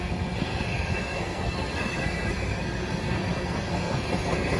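Freight train cars rolling past close by: a steady, loud rumble of steel wheels on the rails.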